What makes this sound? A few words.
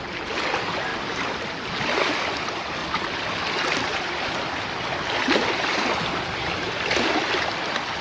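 waves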